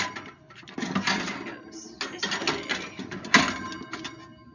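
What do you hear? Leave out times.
Metal baking tray of a Cuisinart toaster oven clattering and scraping against the oven rack as it is slid in, in several bursts of metallic rattling.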